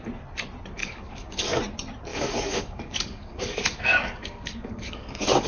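People slurping rice noodles from bowls of broth, in several short sucking bursts of about half a second each with brief gaps between.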